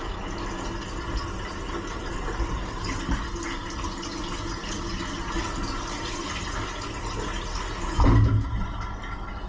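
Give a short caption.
Steady rush of water running through a Vaillant ecotec boiler's pipework.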